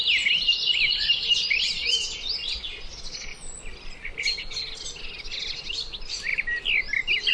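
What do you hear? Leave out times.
Many small birds chirping and twittering in a dense, continuous chorus.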